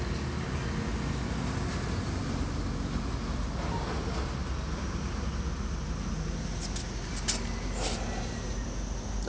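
A loud, steady low hum of a motor running close by, with a few faint clicks about six and a half to seven and a half seconds in.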